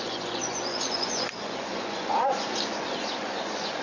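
Outdoor ambience with a steady background hiss and small birds chirping high and briefly during the first second or so. A single sharp click comes about one and a half seconds in, and a short pitched call just past two seconds.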